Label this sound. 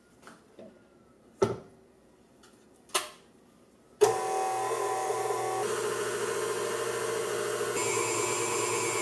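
stand mixer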